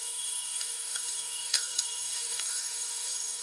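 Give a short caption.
Cabela's Commercial-Grade 1 HP Carnivore electric meat grinder running steadily with a whine and occasional small clicks, pushing a venison and pork blend through the coarse grinding plate.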